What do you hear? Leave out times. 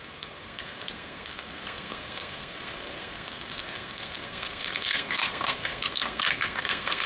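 A trading-card pack's wrapper being opened by hand.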